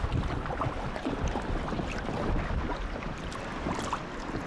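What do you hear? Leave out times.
Water splashing, dripping and lapping around a folding sea kayak being paddled, in small irregular splashes over a steady wash of water noise.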